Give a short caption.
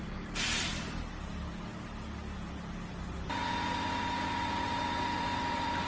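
HIMARS launcher truck's diesel engine running steadily at idle.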